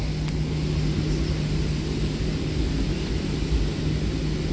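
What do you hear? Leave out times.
Cabin noise of a Southwest Boeing 737 heard from a window seat: the jet engines' steady low rumble with a constant hum.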